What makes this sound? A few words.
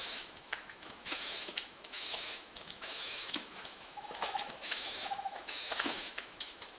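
spray can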